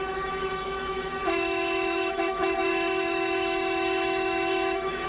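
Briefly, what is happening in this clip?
Air horns of several coaches sounding together in a long, almost unbroken chorus of steady tones, with the mix of tones shifting a few times. The horns are sounded in protest by a convoy of coaches.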